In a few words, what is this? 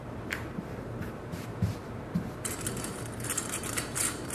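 fabric rustling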